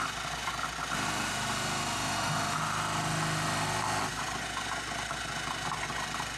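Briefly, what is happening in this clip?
KitchenAid 14-cup food processor running on its shredding disc, its motor humming steadily while carrots pushed down the feed tube are shredded with a rasping noise that comes and goes.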